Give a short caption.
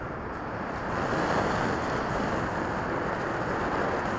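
Airflow rushing over the microphone of a camera mounted on a radio-controlled model plane in flight: a steady noise with no clear tone that swells and fades several times.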